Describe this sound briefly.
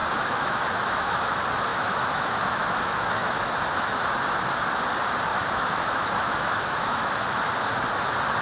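Waterfall: falling water making a steady, unbroken rush.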